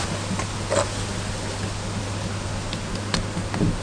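A few faint, short clicks and ticks of a spatula and a plastic tub of Stone Fix being handled as the paste is scooped out, over a steady low hum.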